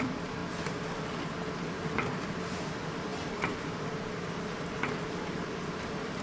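Wooden paddles stirring and tossing sticky, sauce-glazed fried chicken in a large wok over the heat, with a steady sizzle and a light clack about every second and a half.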